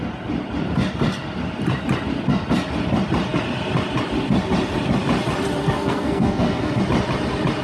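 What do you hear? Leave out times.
Chūō Line Rapid E233-series electric train pulling out and accelerating, its traction motors giving a whine that rises in pitch.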